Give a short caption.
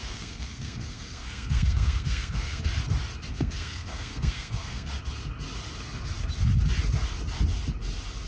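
A sponge scrubbing back and forth over a vinyl boat seat: a steady, uneven rubbing.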